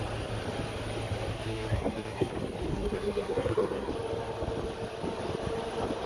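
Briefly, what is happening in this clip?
Airport apron noise of aircraft and ground equipment.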